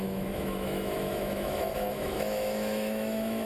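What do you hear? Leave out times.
Honda CRX's B18 four-cylinder engine on individual throttle bodies, heard from inside the stripped cabin, revving up and down through the gears at track pace. The engine note climbs, drops sharply at each gear change, and sags under braking, several times over.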